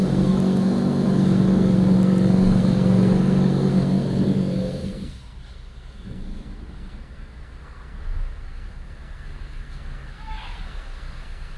Construction noise, Traffic Sound
New Taipei City, Taiwan, 5 January 2017